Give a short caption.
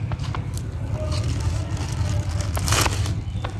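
Fresh spinach being picked over by hand: stems snapped and leaves torn and rustled. A few short, sharp snaps come through.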